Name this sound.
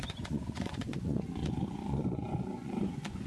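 hippopotamus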